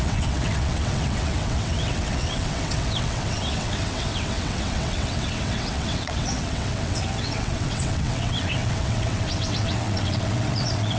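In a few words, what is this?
birds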